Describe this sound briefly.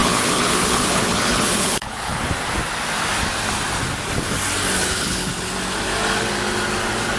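Street traffic: motor scooters, cars and buses passing, a steady rumble of engines and tyres.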